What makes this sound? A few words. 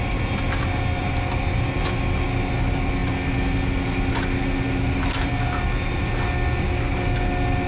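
cover plate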